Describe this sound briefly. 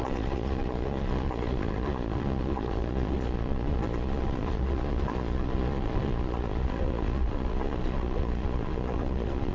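KiHa 147 diesel railcar running between stations, heard inside the cabin: a steady drone of diesel engine and wheels on rails, with scattered clicks from the wheels crossing rail joints.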